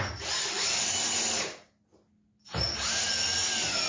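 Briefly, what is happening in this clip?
Cordless drill/driver run in five short bursts into wooden form boards and blocks, each run speeding up and slowing down as the trigger is squeezed and let go, as it drives fasteners to assemble and brace the curb form. Light knocks and handling of the wood come between the runs.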